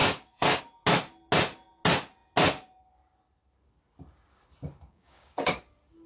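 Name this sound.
hammer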